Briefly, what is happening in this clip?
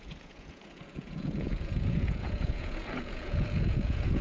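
Wind buffeting the microphone of a mountain bike's action camera as the bike rolls over rough trail, with steady rattling and knocks from the bike.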